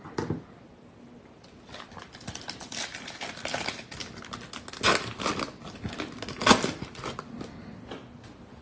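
Foil trading-card pack wrapper being torn open and crinkled: a dense crackling that starts about one and a half seconds in and lasts several seconds, with a couple of sharper rips in the second half.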